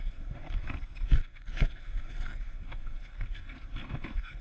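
A Maltese dog nosing and brushing against a GoPro camera housing: irregular knocks and rubbing against the case, with the sharpest knock about one and a half seconds in.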